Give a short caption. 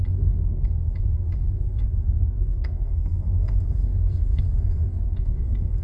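Car engine and tyre noise heard from inside the cabin while driving, a steady low rumble with a faint wavering engine hum and scattered light clicks and rattles.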